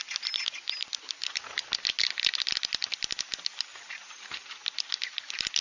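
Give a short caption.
Swiftlet lure call: a dense, continuous chatter of many swiftlets chirping, mixed with wing flapping, blended from recordings of swiftlets at their roost.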